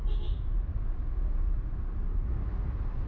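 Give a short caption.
A car driving along a highway, with a steady low rumble of road and tyre noise.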